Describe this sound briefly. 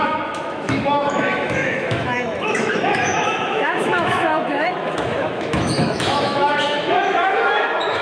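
Basketball game sounds in a large gym with a loud, echoing room: a ball bouncing on the hardwood floor and sneakers on the court, over steady crowd and player voices.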